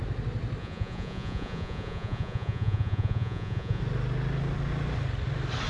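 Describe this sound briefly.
Yamaha FZ25's single-cylinder engine running steadily under way in city traffic, a constant low rumble.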